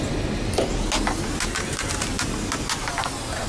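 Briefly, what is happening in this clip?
Kitchen knife chopping small round akbare chillies on a cutting board.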